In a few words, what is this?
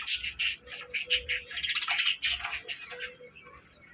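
budgie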